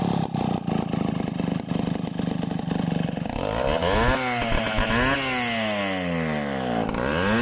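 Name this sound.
chainsaw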